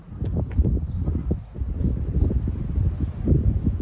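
Wind buffeting the microphone: an irregular low rumble that rises and falls in gusts, with a few faint clicks.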